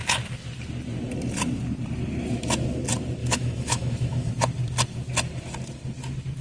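Fresh cheiro verde herbs being cut: a series of sharp, irregular snips, about two a second, over a steady low hum.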